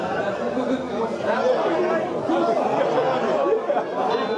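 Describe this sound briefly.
Indistinct chatter of several people talking at once around the pitch, with no single clear voice.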